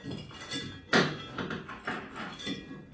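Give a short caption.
Steel parts and hand tools clanking and clinking on a steel welding table as they are handled: a run of sharp metal knocks, each with a short ringing after it.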